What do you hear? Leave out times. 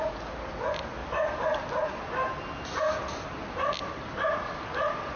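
Kitten mewing.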